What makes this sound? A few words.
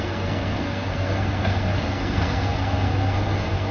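excavator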